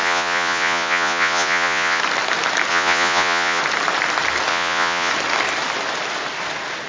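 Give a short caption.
A large audience applauding.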